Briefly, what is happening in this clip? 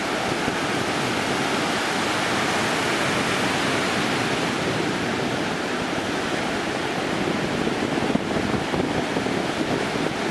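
Ocean surf from a hurricane swell breaking steadily on the beach, a continuous wash of waves, with wind buffeting the microphone.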